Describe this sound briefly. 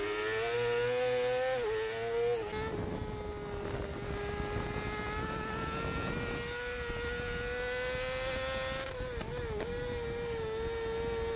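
Yamaha YZF-R6's 600 cc inline-four engine run high in the revs under race throttle. Its pitch swells and sags through the corners, with several brief dips. Wind rushes over the bike-mounted microphone.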